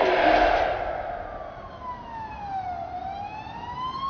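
Crowd noise fades out during the first second. Then a siren wails, its pitch falling slowly and rising again.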